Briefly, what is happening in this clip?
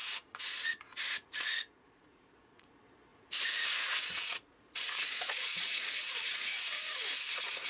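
Can of compressed air hissing through a straw into a laptop's cooling vent, blowing dust out of the fan's heatsink.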